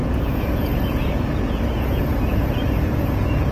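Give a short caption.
Steady low rumble of an approaching freight train's diesel locomotive.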